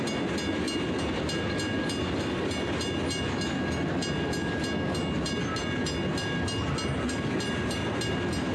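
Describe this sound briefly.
Freight cars of a long Union Pacific mixed freight train rolling past close by: a steady rumble and clatter of steel wheels on rails, with a steady high ringing tone above it.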